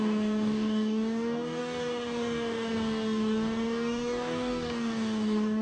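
Modified Nissan Skyline R34's engine held at steady high revs during a burnout, its pitch wavering only slightly, over the noise of the spinning rear tyres.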